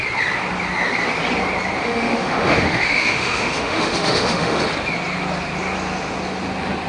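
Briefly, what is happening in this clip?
Go-kart running at speed: a steady motor whine whose pitch dips and rises a few times, over a constant noise haze.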